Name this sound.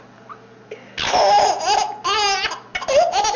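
baby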